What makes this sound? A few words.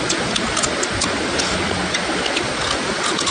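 eating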